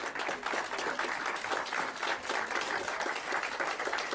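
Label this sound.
applause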